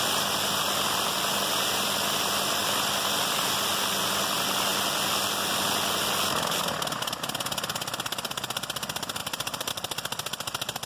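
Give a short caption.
1918 Gnome nine-cylinder rotary aircraft engine running with its propeller turning.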